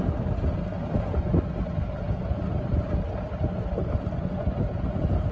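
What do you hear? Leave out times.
Golf cart being driven: a steady low motor hum and rumble with tyre and wind noise.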